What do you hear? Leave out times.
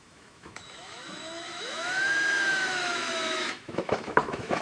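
Cordless drill driving a wood screw into a pine board, run slowly without pre-drilling.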